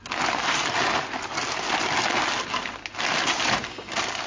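Plastic courier mailer bag crinkling as hands handle it and turn it over, starting about a third of a second in and easing off near the end.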